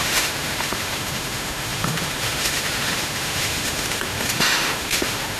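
Dry fallen leaves rustling and crackling as a person kneels and shifts over a downed whitetail deer, with scattered sharp clicks, the loudest a little after four and five seconds in.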